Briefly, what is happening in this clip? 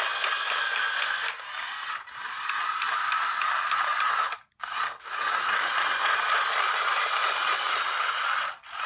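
Small yellow DC gearmotors of a 3D-printed tracked RC tank whining as it drives, with the plastic tracks and gears rattling. The pitch shifts a little, and it cuts out briefly several times as the motors stop and start.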